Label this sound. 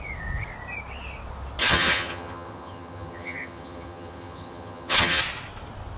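air rifle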